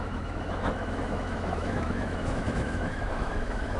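Triumph Tiger 800's three-cylinder engine running at low revs as the bike is ridden slowly over rocks through a shallow water crossing, with a steady high whine running over it.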